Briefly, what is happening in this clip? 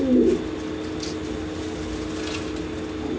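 Domestic pigeons cooing.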